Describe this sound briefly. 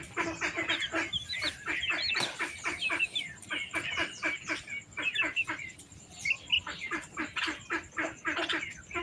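A flock of chicks cheeping without a break, many short, high peeps overlapping into a dense, rapid chatter.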